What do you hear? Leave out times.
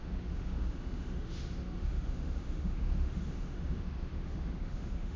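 Commuter train running at speed, heard from inside a passenger car: a steady, loud rumble of wheels on rail.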